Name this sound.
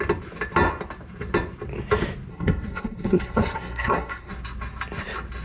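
bolts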